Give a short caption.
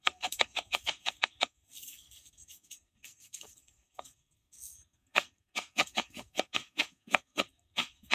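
Kitchen knife chopping raw potato into thin strips on a wooden cutting board.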